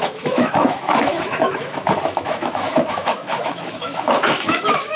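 Scissors snipping and slicing through packing tape on a cardboard box: a run of irregular sharp clicks and crackles. A short high-pitched call comes near the end.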